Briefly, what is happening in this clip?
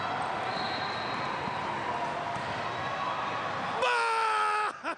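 Basketball game in a gym: a ball dribbling on the hardwood floor under steady crowd and player noise.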